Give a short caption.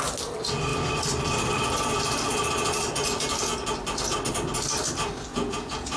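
New 3/4-inch boiler pressure relief valve being screwed by hand into its threaded fitting.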